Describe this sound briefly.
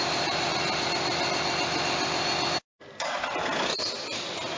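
John Deere 6.8-litre six-cylinder diesel engine running, with a high whine over the engine note.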